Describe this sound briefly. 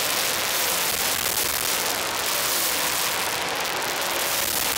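Dirt track race cars running at speed around the oval, several cars passing close on the front straight, their engines loud and steady.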